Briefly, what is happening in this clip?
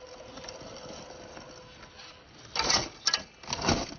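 Axial SCX10 II 1/10-scale RC crawler's electric motor and gears whining steadily at low speed.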